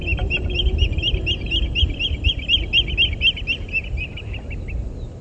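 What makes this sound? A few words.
bird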